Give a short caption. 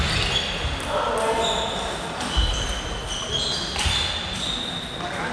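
Table tennis balls clicking off bats and tables at several tables at once in a large sports hall, over background chatter from the players.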